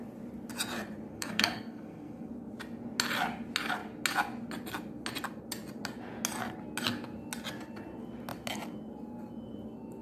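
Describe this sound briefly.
Metal spoon clinking and scraping against a stone pot (dolsot) while stirring rice soaked in water. Irregular taps and knocks, a few louder ones, over a steady background hum.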